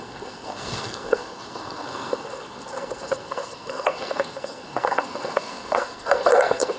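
Spin-on oil filter being unscrewed by hand and lifted off an outboard engine over a paper towel: faint, scattered clicks, scrapes and rustling. A louder cluster of clicks and rustle comes about two-thirds of the way through.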